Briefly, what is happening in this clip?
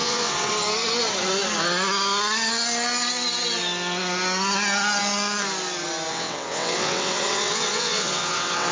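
Small two-stroke petrol engines of 1/5-scale gas RC cars revving up and down as they race laps, the pitch rising and falling again and again, at times two engines overlapping.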